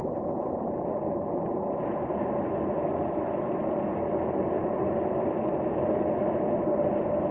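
Car's engine and tyre noise heard from inside the cabin while driving slowly: a steady low hum that holds even throughout.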